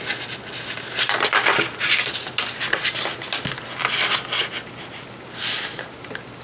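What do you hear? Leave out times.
Sheet of origami paper being handled and folded: crisp rustling and crinkling in irregular bursts, with short sharp snaps as creases are pressed and the paper slides over the table.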